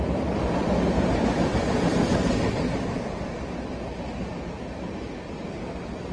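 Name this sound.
train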